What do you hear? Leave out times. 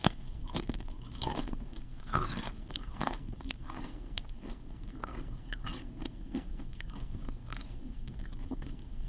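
Close-miked crunching and chewing: irregular crisp bites and crackles, as of crunchy food being eaten into a sensitive microphone, with a faint steady low hum underneath.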